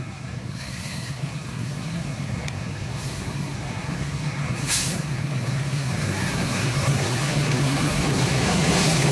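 Diesel locomotive hauling a passenger train drawing near, its engine drone growing steadily louder as it reaches and passes close by. A few brief high hissing bursts come about half a second in, around two and a half seconds in and around four and a half seconds in.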